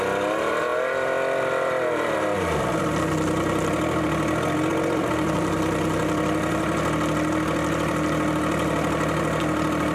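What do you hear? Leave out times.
Evinrude E-Tec 90 HP two-stroke outboard running out of the water.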